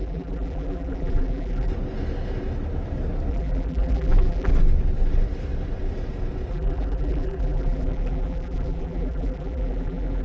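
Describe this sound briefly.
A car's engine running and its tyres on the road, heard from inside the cabin while driving: a steady low hum.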